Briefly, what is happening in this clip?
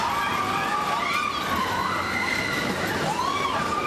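Several overlapping siren-like wails that rise and fall in pitch, over a steady dense rumble of noise.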